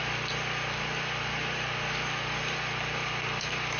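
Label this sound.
cable fitting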